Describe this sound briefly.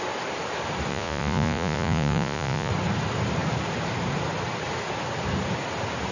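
Steady rain falling, an even hiss.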